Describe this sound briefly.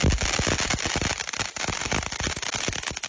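Fireworks going off.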